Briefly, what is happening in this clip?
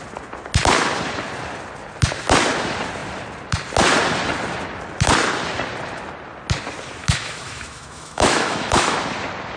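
Fireworks exploding: a rapid, irregular string of some thirty sharp bangs, each trailing off in echo.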